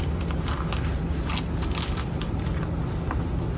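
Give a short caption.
Pages of a handmade junk journal being turned and handled: a scatter of short, papery rustles and swishes as the mixed paper pages slide against each other. A steady low hum runs underneath.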